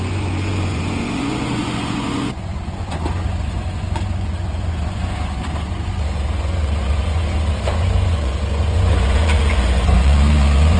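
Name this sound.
truck engine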